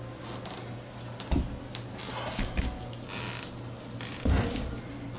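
Handling noises from a Garrett turbocharger being turned over by hand: scraping and rustling, with a knock about a second in and a louder knock about four seconds in as the turbo is set down on a tile floor. A steady low hum runs underneath.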